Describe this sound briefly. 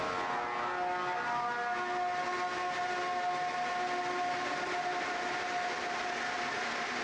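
Train sound.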